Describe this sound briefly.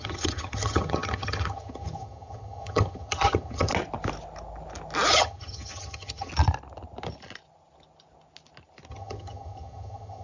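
Handling noises from silicone pop-it purses: a zipper being pulled, rustles, and sharp clicks as small pieces are taken out and tipped into the slime dish, in short scattered bursts with quiet gaps between.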